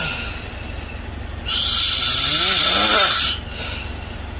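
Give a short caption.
A sleeping man snoring with his mouth open.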